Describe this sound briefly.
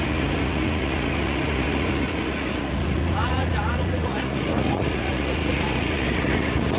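Steady hum of a moving road vehicle with passing traffic, heard from inside an open-sided vehicle, with indistinct voices now and then.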